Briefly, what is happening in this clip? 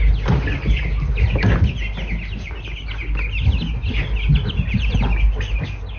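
A brooder full of young chicks, egg-layer and meat-bird chicks together, peeping continuously: many overlapping high, falling cheeps, with a few knocks among them.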